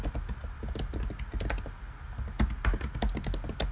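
Typing on a computer keyboard: two quick runs of keystrokes with a short pause a little before halfway through.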